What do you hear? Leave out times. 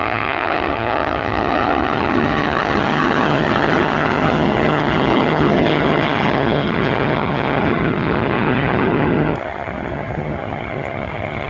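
Boeing 787-9 Dreamliner's jet engines at takeoff power as it starts its takeoff roll.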